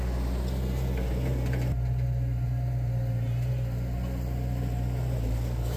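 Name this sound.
skid steer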